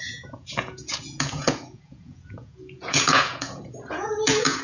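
Metal spoon clinking and scraping against a stainless steel pot while stirring thick ogbono soup: several separate knocks, the loudest a little over two and a half seconds in.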